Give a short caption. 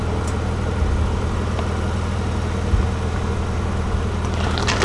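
Ford Ranger Raptor pickup crawling slowly down a rocky dirt trail, its engine running steadily. Scattered sharp cracks and knocks come from rocks under the tyres, two of them loud.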